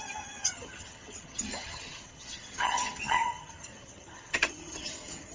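A dog whining in high, wavering whimpers, with two short cries about two and a half seconds in and a long thin whine near the end. The dog is in discomfort from being held and having its infected, sore skin treated.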